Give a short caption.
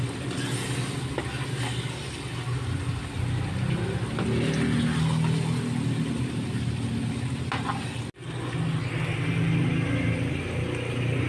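Shrimp paste sizzling in oil in a metal wok while a metal spatula stirs it, with occasional clicks of the spatula against the pan, over a steady low hum.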